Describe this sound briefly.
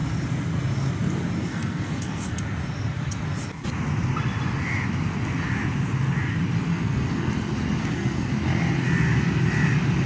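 Steady low outdoor background rumble.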